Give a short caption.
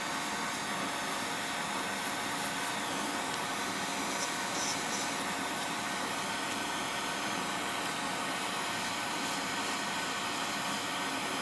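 Podiatry nail-drill unit with its dust-suction fan running steadily: an even hiss with a fixed hum, unchanged throughout.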